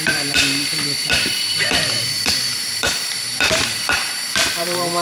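Wood being chopped with a blade: sharp strikes about two a second, each with a short ring, likely trimming or stripping rattan or wood.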